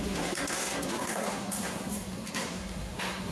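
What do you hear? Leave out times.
CNC 3D wire-bending machine at work, bending a 7 mm steel rod. Its drives give a steady hum, and the bending head and clamps make sharp metallic clanks and clicks in several groups.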